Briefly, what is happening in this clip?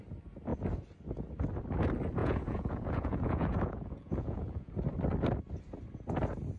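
Gale-force storm wind buffeting the camera microphone in loud gusts, with a few brief lulls.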